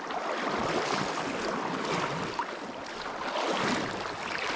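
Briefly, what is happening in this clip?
Shallow clear river running over a gravel riffle close to the microphone.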